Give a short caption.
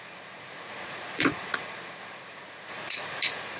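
Computer mouse clicking.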